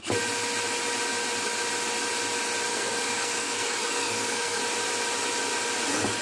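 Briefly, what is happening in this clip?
DeWalt cordless drill on low speed boring a nitrous-nozzle hole through the plastic runner of a FAST LSXR 102 intake manifold.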